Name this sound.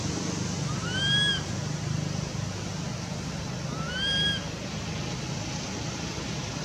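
animal call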